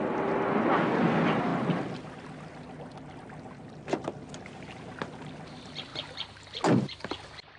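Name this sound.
car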